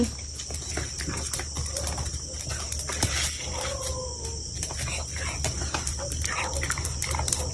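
Steady high-pitched chirring of crickets, with faint small scuffs and clicks and a brief faint hum about three and a half seconds in.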